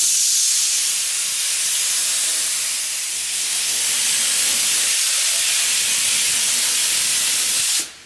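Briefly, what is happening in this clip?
Random orbital sander running steadily on a car boot lid.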